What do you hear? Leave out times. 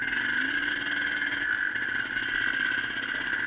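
Yamaha DT 180's two-stroke single-cylinder engine running under way off-road, its revs rising and falling.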